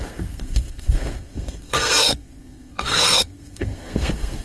Just someone scraping wood
Scraping, friction